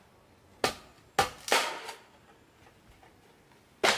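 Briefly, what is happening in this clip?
Bamboo knocking and clattering as poles and split bamboo boards are handled and laid down: an irregular string of sharp knocks in clusters.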